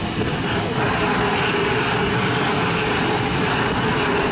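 Hand-held gas blowtorch on a hose burning with a steady rushing hiss as its flame sears cubes of steak on a grill; the roar comes up about a second in and then holds steady.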